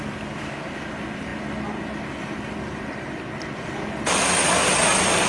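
A steady low engine-like rumble with a faint hum, then an abrupt cut about four seconds in to louder, hissier road noise of a vehicle driving past.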